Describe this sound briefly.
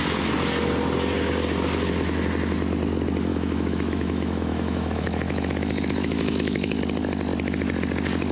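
An engine running steadily.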